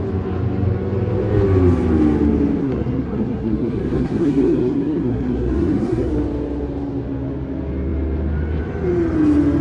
Scratchers Ln, West Kingsdown, Longfield, UK - British Superbikes 2005 ... FP2 ...
British Superbikes 2005 ... FP 2 ... audio technica one point stereo mic ...